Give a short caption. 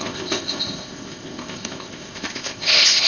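Degus scratching, shuffling and rustling about in their cage bedding, with many small scattered clicks and scratches.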